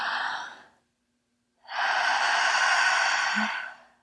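A woman doing strong abdominal breathwork through the mouth: a deep breath in fades out about a second in, and after a short pause a louder breath of about two seconds is pushed out through the mouth.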